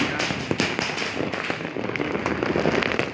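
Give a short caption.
Fireworks and firecrackers going off in many places at once: a dense, unbroken crackle of overlapping bangs and pops that swells louder several times.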